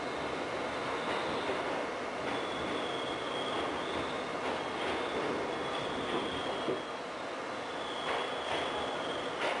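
Westinghouse R68 subway train running through a tunnel: a steady loud rumble of steel wheels on rail, with a high wheel squeal that comes and goes several times and a few sharp clicks over rail joints.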